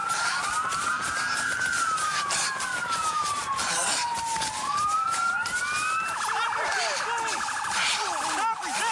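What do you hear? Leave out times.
Police car sirens wailing, several at once, their pitches sliding up and down over one another.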